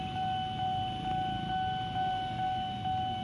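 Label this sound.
crossing bell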